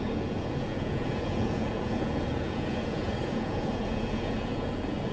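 Air ambulance helicopter on the ground with its turbine engines and rotor still running: a continuous, even noise with a faint low hum.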